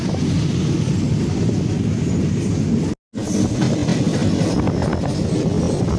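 Passenger train running along the line, heard from a coach window: a steady rumble of wheels on the rails. The sound drops out briefly about three seconds in, then the same running noise carries on.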